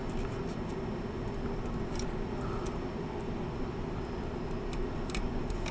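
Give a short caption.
Scattered small clicks and plastic taps from handling a graphics card and plugging its fan and LED cable connectors back in, over a steady low hum.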